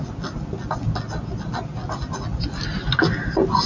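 Wooden pencil writing on paper: faint, short scratching strokes, a few of them louder near the end.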